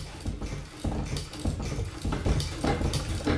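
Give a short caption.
Fast, irregular clicking and rattling from the wooden spinning-wheel mechanism of a lokkur, a langspil zither built onto a spinning wheel, over a low rumble and growing louder.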